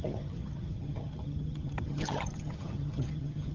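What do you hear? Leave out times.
A large hooked catfish splashing at the water's surface as it is pulled in alongside the boat, in two short bursts.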